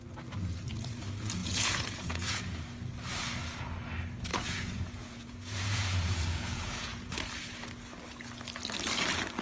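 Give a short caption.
Foam sponges soaked in soapy pine-cleaner solution being squeezed and kneaded by hand: wet squelching and foamy hissing in repeated waves, with a sharp click or pop now and then.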